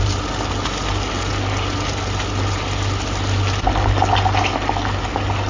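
Water at a rolling boil in a stainless steel pot, bubbling steadily around baby pacifiers and bottle parts being boiled to sterilize them, with a few light clicks in the second half.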